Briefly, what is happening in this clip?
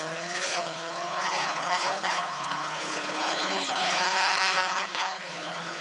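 Several stock car engines racing together, their revs rising and falling over and over.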